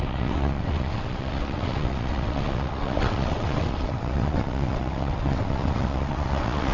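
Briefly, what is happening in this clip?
Steady road and wind noise of a car driving on a paved highway, heard from inside the cabin as a low rumble.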